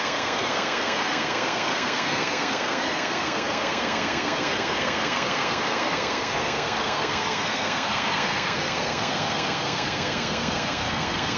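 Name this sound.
freight train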